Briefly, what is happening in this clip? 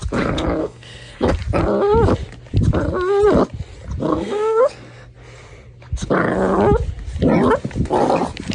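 Puppy growling in play in short bursts.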